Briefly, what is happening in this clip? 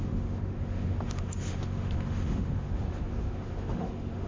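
Boat's outboard motor idling with a steady low hum, with wind on the microphone and a few faint clicks.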